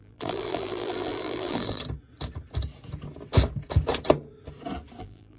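DeWalt cordless driver fitted with a right-angle attachment runs for about a second and a half, driving a screw with a washer into a cabinet panel, then stops. A string of clicks and a few heavy knocks follow.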